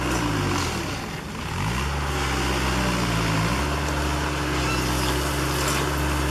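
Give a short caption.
Bobcat S130 skid-steer loader's diesel engine running hard.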